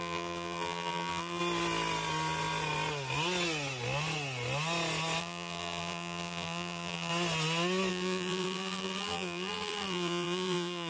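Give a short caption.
Chainsaw engine running at high speed while carving into a log. Its pitch sags repeatedly as the bar bites into the wood and climbs again as the cut is eased off.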